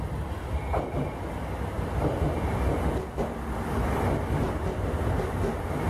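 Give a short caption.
KiHa 189 series diesel express train pulling into the platform.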